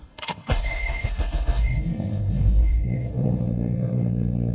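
Cold start of a Honda Civic Si's 2.0-litre four-cylinder, heard from inside the cabin: the starter cranks for about a second, the engine catches and its revs climb, then it settles into a steady fast idle. A high dashboard warning chime beeps about once a second, fading away.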